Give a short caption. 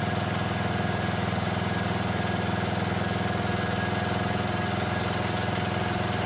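Briggs & Stratton rear-mounted engine of a Jacobsen Homelite riding mower running steadily, shortly after being pull-started.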